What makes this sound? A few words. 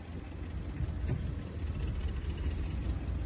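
diesel engine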